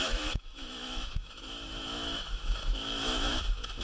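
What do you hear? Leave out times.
Beta two-stroke enduro motorcycle engine revving up and down over and over as it climbs a rough dirt track, with brief throttle cuts.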